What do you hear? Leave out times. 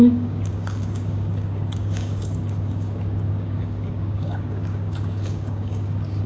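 Close-up eating sounds of a person chewing and biting crab, with sharp clicks and crunches as the pieces are bitten and picked apart by hand, over a steady low hum.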